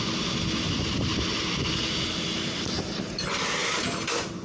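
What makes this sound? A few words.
engine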